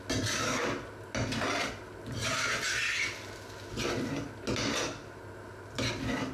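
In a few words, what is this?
fork in pan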